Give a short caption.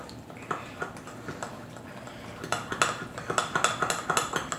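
Metal spoon stirring hot sugar syrup for hard candy in a glass bowl, clicking and scraping against the glass.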